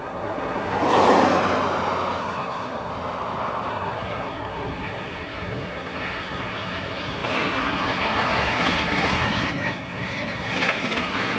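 Class 56 diesel locomotive running light, its V16 engine droning loudest about a second in, then going on steadily and swelling again later. A sharp click near the end.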